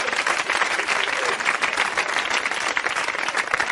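Audience applauding after a joke, the clapping fading away near the end.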